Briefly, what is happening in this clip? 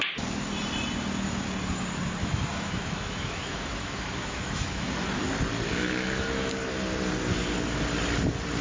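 Steady street traffic noise.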